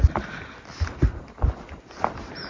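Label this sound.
footsteps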